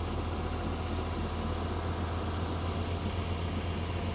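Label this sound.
engine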